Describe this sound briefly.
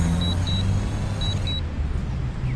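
DJI Mavic Pro quadcopter buzzing as it hovers low and comes down onto the grass, with short high beeps in pairs.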